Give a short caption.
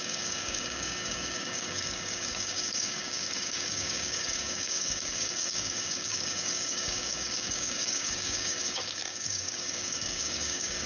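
Cornstarch-battered sea robin pieces frying in hot oil in a skillet: a steady, loud sizzle.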